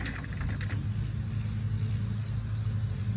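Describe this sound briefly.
Steady low engine hum, like a motor vehicle idling.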